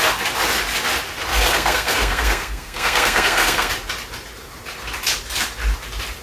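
Rustling and scraping as brown sugar is spooned into a disposable foil pan of baked beans with a wooden spoon, in three or four short bursts about a second long.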